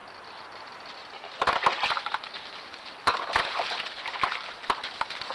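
Javelina moving at a water bowl: irregular crackling clicks and snaps beginning about a second in, over a steady hiss.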